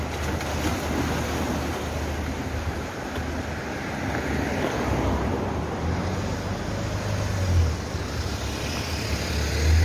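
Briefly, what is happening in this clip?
Wind rumbling on the microphone.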